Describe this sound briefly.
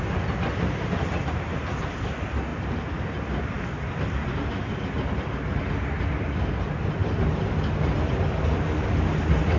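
Vintage electric tram running past close by: a loud low rumble.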